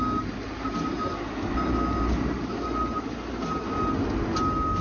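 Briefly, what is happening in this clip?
JCB 3CX Stage V backhoe loader's diesel engine and hydraulics working as the front loader bucket moves soil.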